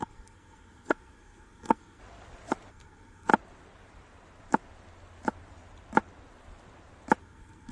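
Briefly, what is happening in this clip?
Broad-bladed kitchen knife chopping green vegetables on a wooden cutting board.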